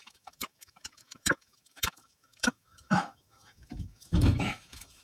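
Scattered light metal clicks and a few duller knocks as the jointer's cutterhead guard and its screws are handled and fitted back on. The loudest is a dull knock about four and a half seconds in.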